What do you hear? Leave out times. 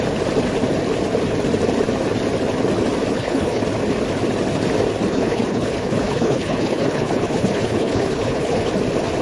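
Stream water cascading and splashing over boulders in a small rocky falls: a steady, unbroken rush.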